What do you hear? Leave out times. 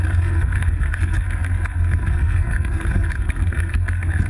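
Steady loud low rumble of wind and road vibration from a bicycle rolling over stone paving, picked up by a seat-post-mounted GoPro.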